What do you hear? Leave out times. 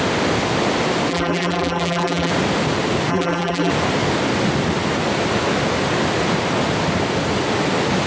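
Small mountain waterfall pouring over rocks into a churning pool: a steady, unbroken rush of falling water.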